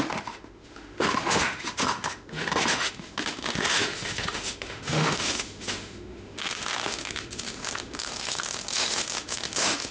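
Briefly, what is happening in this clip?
Shrink-wrap and packaging of a sealed trading-card box crinkling and tearing as it is opened.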